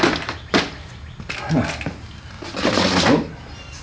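Coffee cans knocking against the rack's metal conduit rods as they are set in place: a few sharp knocks, two of them within the first second.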